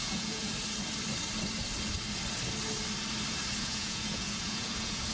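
SR U class 2-6-0 Mogul steam locomotive No. 1638 drifting slowly into the platform: a steady hiss over a low rumble.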